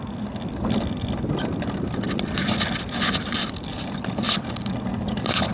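Mobility scooter riding along a tarmac road: a steady low hum of the electric drive with tyre noise, and a few sharp clicks or rattles from the scooter body.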